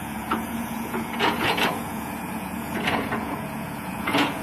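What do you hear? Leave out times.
Kobelco hydraulic excavator working soil.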